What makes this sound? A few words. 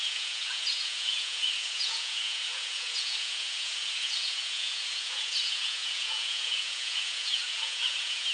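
birds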